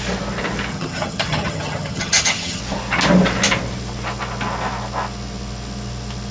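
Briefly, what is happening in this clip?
A few sharp clicks and knocks of parts and tools being handled on a workbench.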